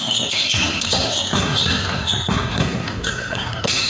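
A basketball being dribbled on a hardwood gym floor, with irregular sharp bounces. Sneakers squeak in short, high chirps several times as players run and cut.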